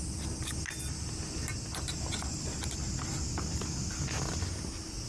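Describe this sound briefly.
Scattered metal clicks and knocks of new brake pads, shims and caliper parts being handled and fitted into a front brake caliper.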